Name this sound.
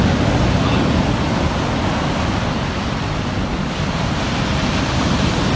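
ocean waves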